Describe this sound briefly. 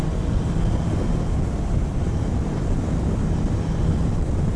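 Kawasaki Ninja ZX-9R's inline-four engine running at a steady pitch while the bike is ridden, heavily mixed with wind rushing over the microphone.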